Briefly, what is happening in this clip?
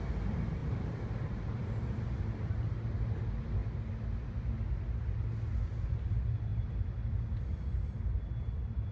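SEPTA Budd Silverliner IV electric multiple-unit train pulling out of the station: a steady low hum from the motors over rumbling wheels on the rails, easing slowly as the cars draw away.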